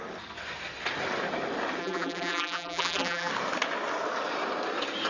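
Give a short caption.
Skateboard wheels rolling over rough concrete.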